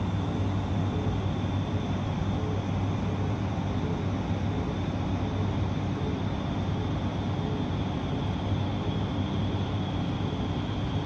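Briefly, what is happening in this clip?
Steady cockpit drone of an ATR 72-600 in descent: the low hum of its twin Pratt & Whitney PW127 turboprops and propellers.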